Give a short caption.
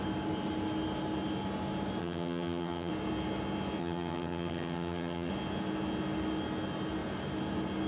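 Steady hum and hiss of the International Space Station's cabin ventilation fans and equipment, with several constant tones over an even rushing noise.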